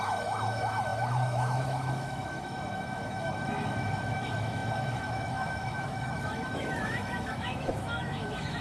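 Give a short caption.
Fire engine siren on a fast yelp.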